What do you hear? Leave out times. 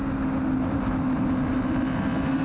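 A 1000cc superbike's engine at high revs, heard from on board at track speed.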